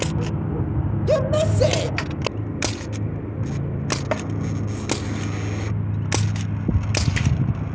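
Crosman 1077 semi-automatic CO2 air rifle firing a string of shots, a dozen or so sharp cracks at uneven intervals. The repaired CO2 valve is holding gas and the rifle is cycling. A low steady hum runs underneath.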